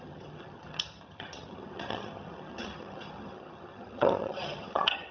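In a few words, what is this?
furniture panels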